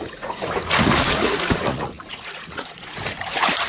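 Hooked tuna thrashing and splashing at the water's surface as it is grabbed by hand, in two bouts: about half a second in and again near the end.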